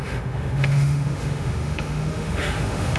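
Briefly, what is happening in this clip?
Steady low rumble of street traffic.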